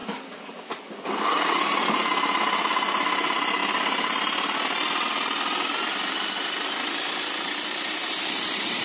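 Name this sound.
demolition hammer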